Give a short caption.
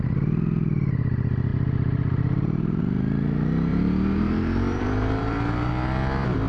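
Ducati Streetfighter V4's V4 engine under the rider.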